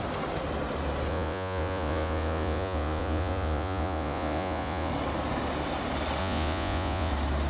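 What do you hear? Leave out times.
Caterpillar tracked excavator's diesel engine running under load as it digs and swings, a steady low rumble that swells and eases with the work cycle.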